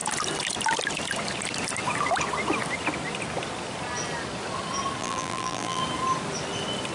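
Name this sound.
water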